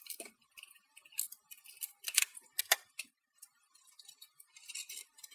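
Scattered light clicks and small rattles of a computer tower being handled as its side panel is taken off, the sharpest clicks about two and two and a half seconds in.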